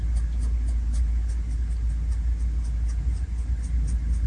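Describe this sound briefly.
Paintbrush bristles stroking across the wool fur of a felted dog head.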